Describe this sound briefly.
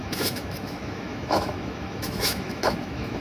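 Paper cups being stacked upside down into a tower on a hard floor: irregular light taps as each cup is set down, with rubbing and rustling of paper as the cups are handled.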